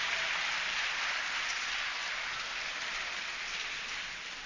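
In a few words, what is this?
applause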